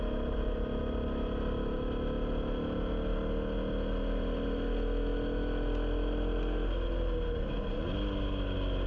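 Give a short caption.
Onboard sound of a 1200cc Volkswagen air-cooled flat-four in an Elfin Crusader Formula Vee, running hard at racing revs. Its note rises and falls slowly.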